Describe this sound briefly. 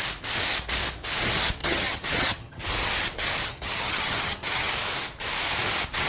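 HVLP spray gun hissing as it sprays base coat.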